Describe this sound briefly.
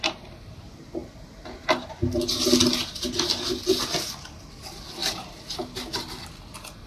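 Small clicks and light knocks of pastel sticks and small tins being picked up, packed and set down on a table.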